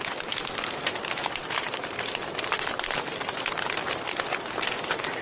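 Wood fire in a fireplace crackling: irregular small pops and snaps from the burning logs over a soft steady hiss, with a run of louder snaps about halfway through.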